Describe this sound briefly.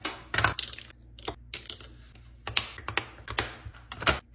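Plastic pill organizer being handled: hinged compartment lids clicking open and snapping shut, and capsules being dropped into the plastic compartments. Many quick, irregular clicks and taps.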